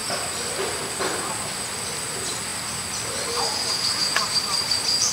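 A steady insect chorus with an even, high-pitched drone, with a few faint short chirps over it.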